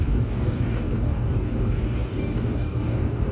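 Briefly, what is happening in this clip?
Road and engine noise inside a car's cabin while driving on a highway: a steady low rumble.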